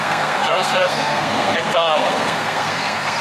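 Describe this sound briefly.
A voice speaking short words with pauses between them, over steady background noise.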